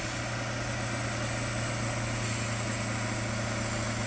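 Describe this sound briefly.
Engine of a tube-framed trial truck working under load, its revs rising and falling over and over as it crawls through mud and climbs a bank.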